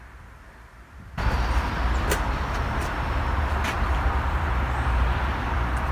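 Steady low rumble and hiss of outdoor background noise that cuts in suddenly about one and a half seconds in, after near silence, with a couple of faint clicks.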